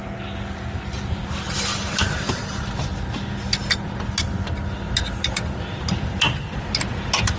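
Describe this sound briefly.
Metal hand tools clinking, tapping and clicking irregularly against the machine's metal parts as screws are worked to take down the bearing, over a low steady hum.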